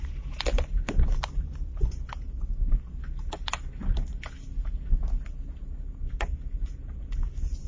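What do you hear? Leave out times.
Vehicle cabin sound while driving slowly over a rough dirt track: a steady low rumble with irregular clicks, knocks and rattles as the vehicle bumps along.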